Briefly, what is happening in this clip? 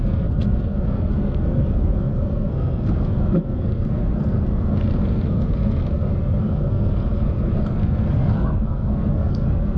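Steady wind noise buffeting the microphone of a camera on a moving bicycle, with the low rumble of the ride underneath and a few faint clicks.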